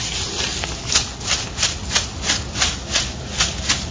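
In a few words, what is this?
straw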